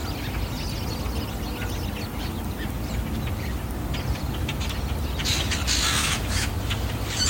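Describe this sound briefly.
A large flock of birds calling as it flies over: a dense, steady chatter of many short overlapping calls.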